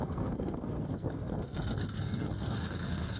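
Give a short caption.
GMC 6500 grain truck's engine running steadily.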